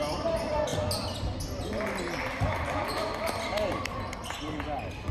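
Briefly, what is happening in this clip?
A basketball bouncing on a hardwood gym floor as players dribble up the court, with spectators talking in the background.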